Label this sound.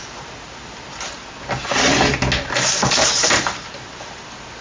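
paper trimmer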